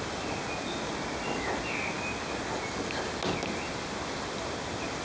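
Outdoor background noise with faint, short bird chirps now and then, and one sharp click about three and a half seconds in.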